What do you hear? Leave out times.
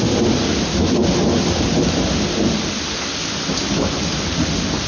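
Thunder rumbling almost without a break over steady rain.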